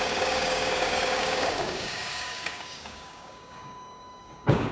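2007 Volkswagen Passat B6's 2.0-litre FSI petrol four-cylinder idling on freshly filled oil, then switched off about two seconds in and running down to a stop. Near the end comes a single sharp, heavy thump, the loudest sound.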